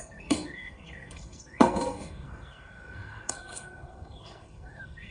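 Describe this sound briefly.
Small birds chirping throughout, with a few sharp clinks and knocks of a fork and glass jars.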